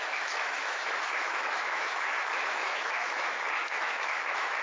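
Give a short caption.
Audience applauding, many hands clapping at once, steady and loud.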